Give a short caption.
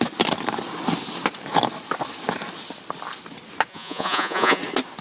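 Scattered clicks and crackles from a plastic water bottle being handled and drunk from, coming in short clusters with quieter gaps between.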